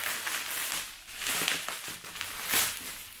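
Plastic bubble wrap crinkling and rustling as it is handled and pulled at, in irregular swells with a few small crackles.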